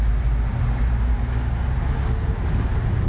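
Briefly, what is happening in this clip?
Steady rumble of city street traffic.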